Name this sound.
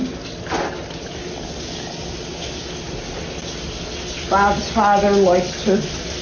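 pouring drink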